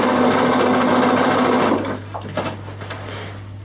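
Bernina sewing machine stitching steadily through layers of fabric, then stopping about halfway through.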